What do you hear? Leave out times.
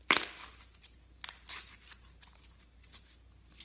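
Hands handling plastic slime tubs and pulling and squeezing soft yellow clay slime: a run of clicks, crackles and tearing sounds.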